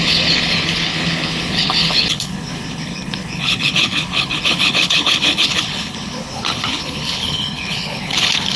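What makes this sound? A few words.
tree roots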